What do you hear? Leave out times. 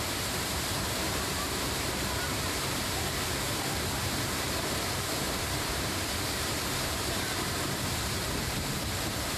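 Tall waterfall plunging into its pool: a steady, even rush of falling water.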